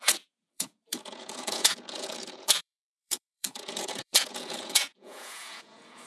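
Small magnetic balls clicking sharply as they snap together, a few single clicks first. Then come two spells of dense clattering as rows and slabs of balls shift and slide against one another, each ending in a sharp snap, and softer shuffling near the end.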